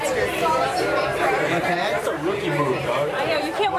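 People talking, overlapping chatter in a busy restaurant dining room.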